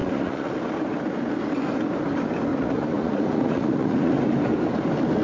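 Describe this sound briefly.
Miniature railway train on 10.25-inch gauge track, heard from a riding carriage: a steady, continuous rumble of the carriages' wheels running on the rails, with some clatter.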